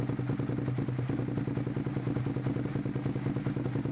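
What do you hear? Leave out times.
Suzuki SV650S's 645 cc V-twin idling steadily through a Micron slip-on exhaust can, heard right at the outlet, with no revving.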